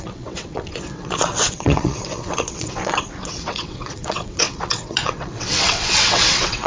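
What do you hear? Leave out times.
Close-miked eating sounds: a person biting and chewing food, with crunchy bites and many small wet clicks.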